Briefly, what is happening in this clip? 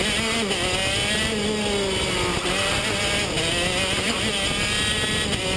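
Two-stroke engine of a 125cc KZ shifter kart heard onboard at race pace, its pitch rising and falling again and again through gearshifts and braking.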